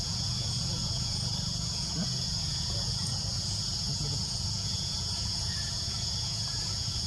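Steady, high-pitched chorus of forest insects, an even drone, with a continuous low rumble underneath.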